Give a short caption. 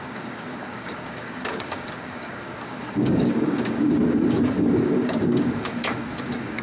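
Thunder rumbling through a closed window.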